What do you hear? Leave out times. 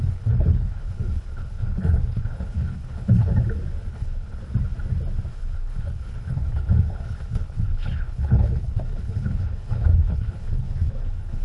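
Water slapping against a small aluminium boat's hull in a choppy sea, an uneven low rumble that rises and falls.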